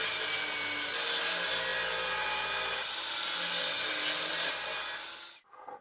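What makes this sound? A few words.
miter saw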